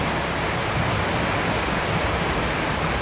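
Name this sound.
model train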